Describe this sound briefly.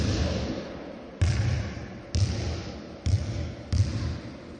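Basketball striking a hard sports-hall floor.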